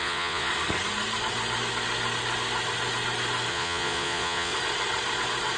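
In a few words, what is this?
boring bar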